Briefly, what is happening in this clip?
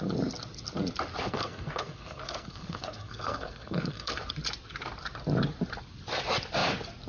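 Puppies licking yogurt from plastic cups.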